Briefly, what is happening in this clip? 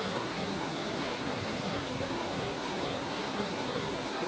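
Waterfall falling steadily: an even, unbroken rush of water.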